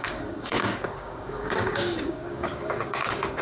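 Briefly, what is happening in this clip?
Irregular light clicks and taps of gloved hands handling the plastic housing of a car navigation unit, with the multimeter probes being set down.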